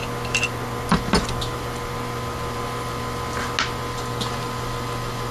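Light clicks and knocks of metal carburetor parts handled on a workbench: two knocks about a second in as the carburetor is set down, and one sharp click a couple of seconds later. A steady low hum runs underneath.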